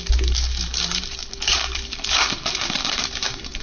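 Foil trading-card pack wrapper being torn open and crinkled by hand, a dense run of crackling with the sharpest crackle a little past two seconds in, over a low handling rumble.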